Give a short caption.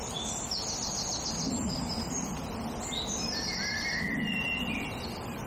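Small birds singing in the surrounding trees, with short rising and falling whistled phrases and higher trills, over a steady low outdoor hum. A few soft low bumps come and go.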